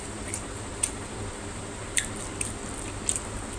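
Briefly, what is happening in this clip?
Wet eating sounds: fingers squishing rice into tilapia fish curry on a plate, and chewing.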